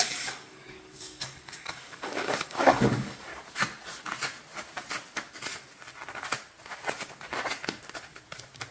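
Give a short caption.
Thin plastic wrapping crinkling and tearing as hands open small packets of coloured sand, with irregular light clicks and taps from handling clear plastic ball halves.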